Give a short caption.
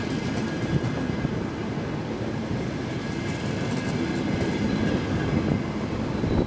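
ETR 500 'Y1' high-speed test train pulling out past the platform: its wheels rolling and clicking over the rails, with a faint high whine. The sound grows steadily louder as the train gathers speed.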